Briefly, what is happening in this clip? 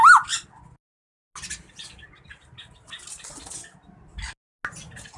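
Male Asian koel calling.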